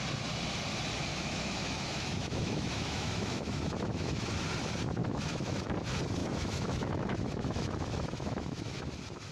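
Steady roar of a landslide, earth and mud pouring down a hillside, with wind rushing on the phone's microphone. It grows louder with a few knocks as the phone is moved, then fades out near the end.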